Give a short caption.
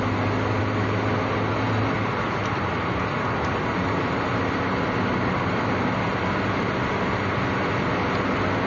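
Car engine and tyre noise heard from inside the cabin.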